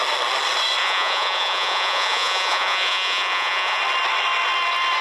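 Shortwave static from a Redsun RP300 portable receiver's speaker as it is tuned between stations on the 49-metre band: a steady hiss with faint whistling tones, several more coming in about two and a half seconds in. The owner puts the band's noisiness down to FM stations from the city breaking through the receiver.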